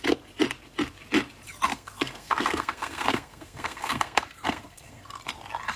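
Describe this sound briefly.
Crushed hard ice being chewed.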